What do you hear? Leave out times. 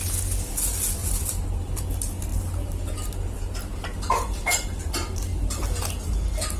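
Aluminium foil crinkling and rustling as a foil-wrapped roll is handled, with small clicks and taps against the plate and bowl, over a steady low hum.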